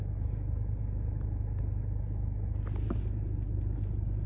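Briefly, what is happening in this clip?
Steady low rumble of a car heard from inside the cabin, with a few faint clicks.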